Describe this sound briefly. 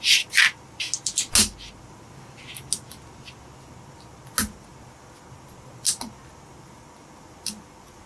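Small plastic building bricks clicking as they are pressed together and handled. A dozen or so irregular sharp snaps come with fainter ticks between them.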